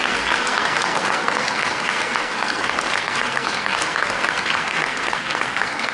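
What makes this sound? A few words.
applause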